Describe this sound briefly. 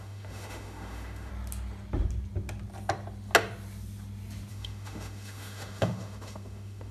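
Hands handling the plastic body of a Singer Heavy Duty 4423 sewing machine: rubbing, with a few scattered clicks and knocks, over a faint steady low hum.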